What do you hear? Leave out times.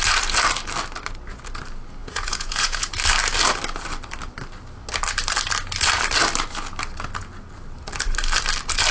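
2016 Panini Contenders Draft football card pack wrappers being torn open and crinkled one after another.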